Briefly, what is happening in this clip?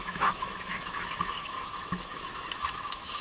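Scuba diver breathing underwater through a regulator.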